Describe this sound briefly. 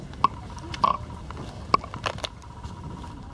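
Footsteps crunching and rustling through dry leaves and brush.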